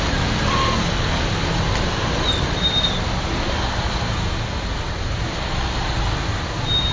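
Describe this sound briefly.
Steady low rumble of traffic in a jam: cars and motorbikes idling and creeping along a wet street.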